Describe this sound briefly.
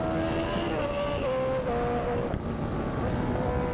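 Sport motorcycle engine running hard on the road, its note falling away on closed throttle and climbing again several times.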